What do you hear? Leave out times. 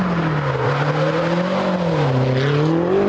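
Rally car engines revving hard, the pitch climbing and dropping repeatedly through gear changes and lifts into corners.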